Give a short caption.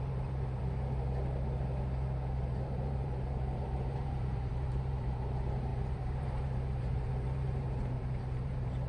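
Steady cabin noise of a car cruising on a highway: a low engine hum with road and tyre noise.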